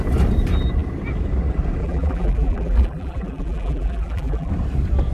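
Vehicle driving on a rough, potholed dirt road, heard from inside the cabin: a steady low engine and road rumble with a few sharp knocks and rattles.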